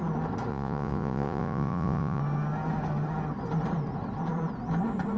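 Peugeot 206 WRC rally car's turbocharged four-cylinder engine heard from inside the cabin at speed, with constant tyre and gravel noise underneath. The engine note holds steady through the middle, then rises and falls with throttle and gear changes in the last two seconds.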